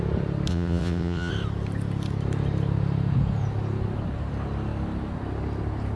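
Helicopter flying overhead, its rotor and engine giving a steady low drone. A bird gives a short rising call about one and a half seconds in.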